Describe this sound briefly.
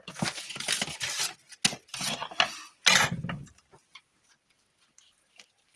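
Paper and cardboard being handled on a work table: scattered clicks.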